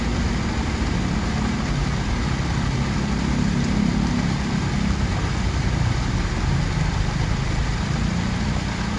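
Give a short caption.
Small garden rock waterfall splashing steadily into a shallow pond.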